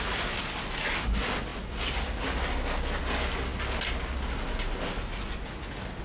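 Rustling and crackling of a blouse and its plastic packaging being handled and unfolded, with a few sharper crackles, the loudest about three and a half seconds in.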